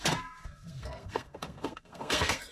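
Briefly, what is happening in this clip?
Knocks and clatter of a small electric rice cooker's pot and lid being handled as rice is set up to cook.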